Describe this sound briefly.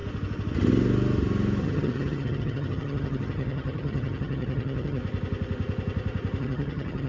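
A mini skid steer loader's 13.5 hp Briggs & Stratton engine runs with a steady pulsing beat as the machine drives.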